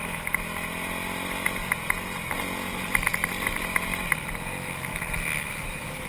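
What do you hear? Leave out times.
Honda CRF250 four-stroke single-cylinder motocross engine, heard through a helmet-mounted camera, running at low revs with frequent knocks and rattles.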